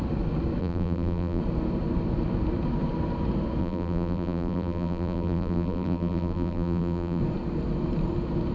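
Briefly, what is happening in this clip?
Steady low rumble of wind and wheels rolling along a paved path while moving, with a faint steady hum underneath.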